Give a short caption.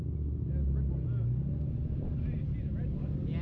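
Toyota Supra Mk4's straight-six engine running at low revs as the car pulls slowly away.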